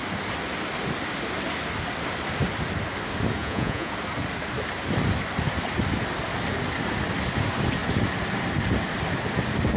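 Floodwater churning and splashing around a train moving through water over a submerged track, with wind buffeting the microphone; it grows a little louder near the end.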